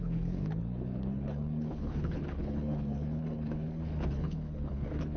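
Eagle Talon's four-cylinder engine running under way, heard from inside the cabin. Its pitch dips briefly at the start, climbs over the next second or so and then holds steady, with scattered clicks and rattles.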